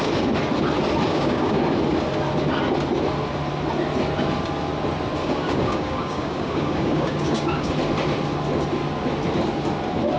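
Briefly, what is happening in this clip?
Motor car of a JR West 115 series electric train heard from inside the cabin: its DC traction motors whine, the pitch rising slowly as the train gathers speed, over the running rumble and the clack of wheels on rail joints.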